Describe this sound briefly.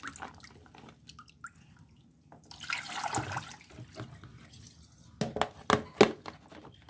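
Peeled shallots swished and rubbed by hand in water in a plastic colander.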